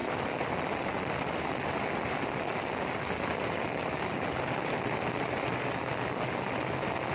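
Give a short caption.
Heavy rain falling on an umbrella held overhead: a steady, dense hiss of drops that does not let up.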